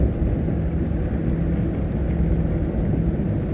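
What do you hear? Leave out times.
Bus engine and tyre noise heard from inside the moving bus.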